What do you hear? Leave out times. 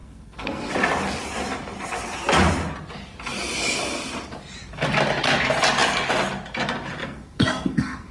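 Plastic toy trucks rolling across a wooden tabletop in several short runs, with a couple of sharp knocks as they are set down.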